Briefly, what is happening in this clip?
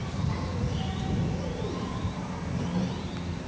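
Series 383 electric train standing at the platform with a steady low rumble, while small birds chirp repeatedly in short rising notes.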